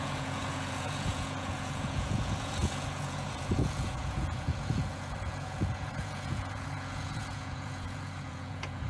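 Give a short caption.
Tractor engine running steadily, heard from inside the cab while pulling a coulter through the field. Scattered knocks and rattles come through.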